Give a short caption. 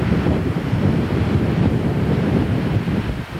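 Small waves breaking on the shore, a steady hiss of surf.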